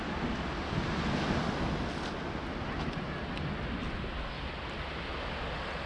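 Wind blowing on the microphone, with a steady wash of small waves on the beach.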